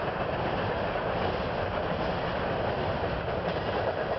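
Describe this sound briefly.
Covered hopper cars of a BNSF grain train rolling past: a steady noise of steel wheels on rail, with the clickety-clack of the cars going by.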